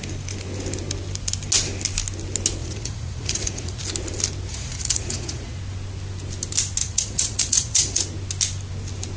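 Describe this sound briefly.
Lego Technic plastic parts clicking and clattering as they are handled and pulled apart by hand: scattered sharp clicks.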